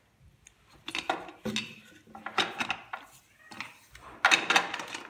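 A steel steamer plate being greased with oil: a spoon and fingers scrape and clink against the metal in about five short, irregular bursts.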